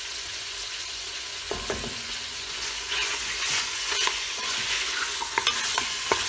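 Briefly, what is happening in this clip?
Bone-in meat sizzling as it sears in oil in a stainless steel pressure-cooker pot.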